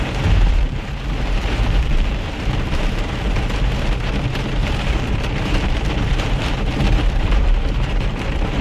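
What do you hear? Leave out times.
Hail and heavy rain drumming on a car's roof and windshield, heard from inside the moving car. The pattering is dense and steady over a continuous low rumble.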